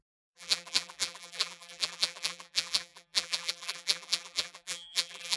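Typewriter keys clacking about four strokes a second, in two runs with a short pause about two and a half seconds in, then a short bell ring near the end.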